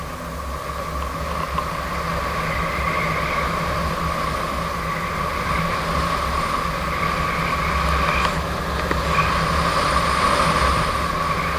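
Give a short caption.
Gotway MSP electric unicycle riding along at speed.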